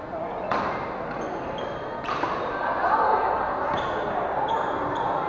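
Badminton rally in a large hall: two sharp racket hits on the shuttlecock about a second and a half apart, with short high squeaks of shoes on the polished floor, over the background chatter of spectators.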